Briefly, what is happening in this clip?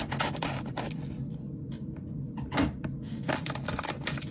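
A knife cutting through the packing tape and plastic wrap on a cardboard mailer, in irregular scraping strokes, with the wrapping torn open by hand.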